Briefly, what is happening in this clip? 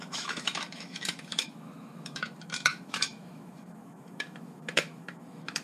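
Irregular small metallic clicks and taps as a screwdriver and pliers work on a metal kitchen tap, loosening its parts.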